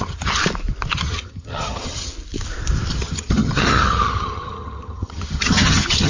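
Rustling and crunching of dry brush and pine needles, with scattered knocks and footsteps, as a dirt bike that has gone down is handled and picked back up.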